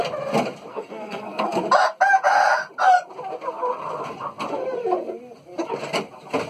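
Thai game chickens in a pen: a rooster crows once about two seconds in, among shorter clucks.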